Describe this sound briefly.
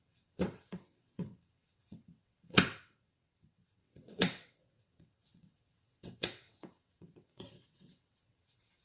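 Kitchen knife slicing radishes on a wooden cutting board.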